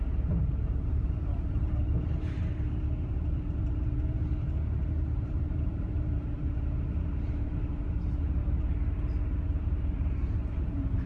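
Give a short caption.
Inside a Bustech CDI double-decker bus on the move: a steady low rumble from the drivetrain and road.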